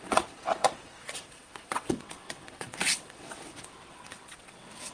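Hands handling paper cards and booklets in a cardboard box: a string of short rustles and taps, the loudest about three seconds in, growing sparser toward the end.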